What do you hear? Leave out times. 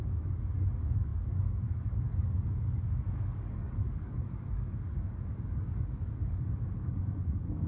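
Fiat 500e electric car driving at speed, heard from inside the cabin: a steady low rumble of tyre and road noise with no engine note.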